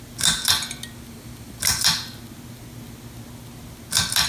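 Steady low hum from the magnetic ballast of a Westinghouse 13 W preheat fluorescent adapter running a black-light bulb. Three pairs of sharp clicks come over it, each pair about a quarter second apart, roughly every second and a half.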